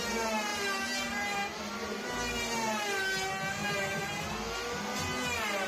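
Handheld electric wood planer running while cutting along a wooden beam, its motor whine sagging in pitch under load and climbing back a few times.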